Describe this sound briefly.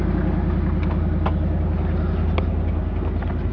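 Steady low hum of an idling engine, with a fast even pulse.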